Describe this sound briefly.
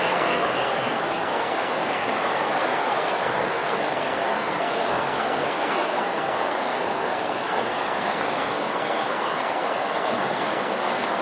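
Steady, high-pitched insect chorus held throughout over an even haze of forest ambience.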